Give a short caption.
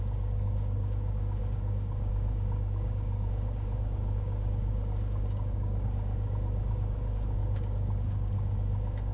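Cessna 182T's Lycoming IO-540 six-cylinder engine and propeller running at low taxi power, a steady low drone heard inside the cabin.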